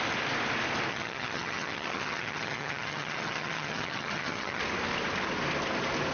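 Theater audience applauding steadily, a dense even clapping that greets the act as it is announced.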